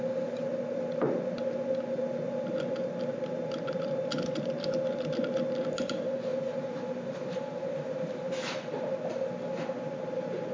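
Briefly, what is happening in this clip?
Router bit change on a CNC: metal wrenches clicking and knocking against the router's collet nut, in scattered taps with a few louder knocks, over a steady hum.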